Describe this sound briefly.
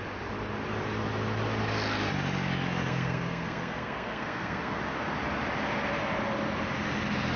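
Steady engine roar that swells and fades in waves.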